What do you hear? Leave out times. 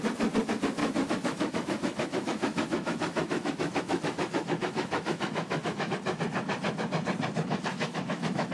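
Two 0-6-0 pannier tank steam locomotives double-heading a passenger train, passing and pulling away with a rapid, steady beat of exhaust chuffs over the run of the train on the rails.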